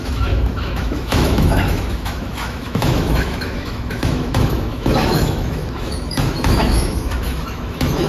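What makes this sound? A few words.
punching bag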